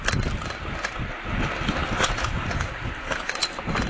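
Rolling noise of a moving ride along a street, rough and uneven, with low rumble, wind on the microphone and scattered small knocks and rattles.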